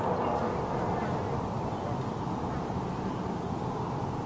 Soundscapes > Nature
Olsztyn Góry Towarne Jura Krakowsko-Częstochowska 2025-06-21 14:48 Field Recording
Mostly wind, flies and traffic noise from the distance. Unfortunatelly track is short, because of people and their noises. I had to change location.
ambience, ambient, birds, field-recording, jura, nature, olsztyn, poland, sound-note, soundscape, wind, zoom-h4n-pro